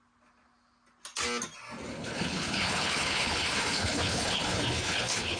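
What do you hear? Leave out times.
Motors and gears of American Flyer S-gauge toy steam locomotives running on the track.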